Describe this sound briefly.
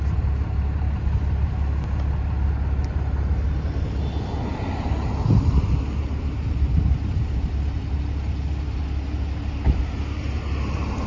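Steady low rumble of a vehicle engine running at idle, with a few scattered knocks and clanks.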